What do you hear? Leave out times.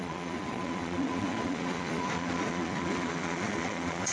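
Indian Railways WAP-7 electric locomotive and its passenger coaches running past along a station platform.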